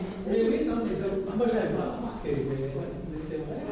Espace culturel Assens, Rundgang Räume
Espace culturel Assens, Ausstellungen zeitgenössischer Kunst, Architektur